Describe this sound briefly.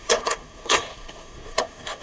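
Irregular light clicks, taps and knocks of sheet metal being handled: a computer power supply's steel housing shifted and bumped against the steel PC case as it is fitted back into place.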